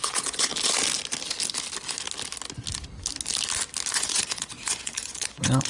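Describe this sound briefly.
A foil trading-card pack wrapper being torn open and crinkled by hand: dense crackling.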